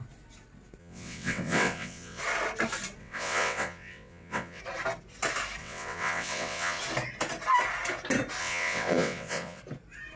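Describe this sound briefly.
Copper refrigerant tubing and an aluminium fin evaporator being handled and fitted inside a refrigerator's freezer compartment: irregular rubbing, scraping and light metallic clattering, with a few sharp knocks.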